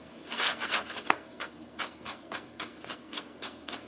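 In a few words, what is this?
dough patting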